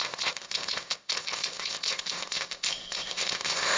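Manual typewriter keys clacking at several strokes a second, with a short pause about a second in, then a brief high bell ding about three seconds in, like a typewriter's margin bell.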